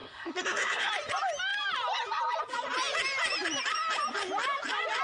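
A group of women laughing and calling out at once, many voices overlapping without a break.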